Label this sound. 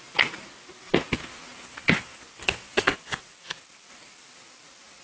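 clicks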